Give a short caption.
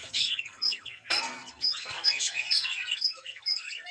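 Gouldian finches chirping.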